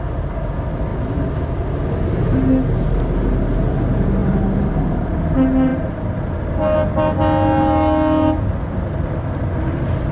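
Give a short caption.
A convoy of heavy lorries passing, with a steady rumble of diesel engines and tyres, broken by truck horn blasts.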